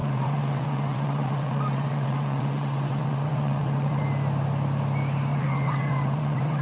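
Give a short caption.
Motorboat engine running steadily at speed while towing ringo tubes, a constant low drone under the rush of wake water and wind. A few faint, short cries from the riders rise over it now and then.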